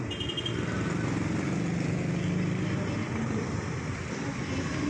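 Street traffic with a vehicle engine running close by, swelling to its loudest about two seconds in and then easing off.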